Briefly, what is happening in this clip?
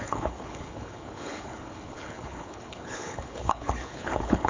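Hands and shoes scuffing and knocking on rock as a climber downclimbs a rock face by hand, with the climber's breathing close to the body-worn microphone. The knocks and scrapes come irregularly throughout.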